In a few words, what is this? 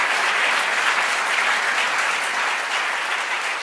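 audience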